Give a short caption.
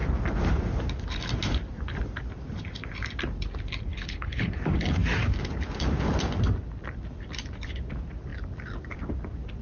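Cat chewing dry kibble from a shallow dish: quiet, irregular crunching.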